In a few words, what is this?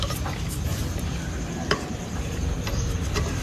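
hex key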